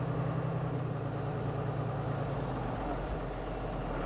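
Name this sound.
truck engine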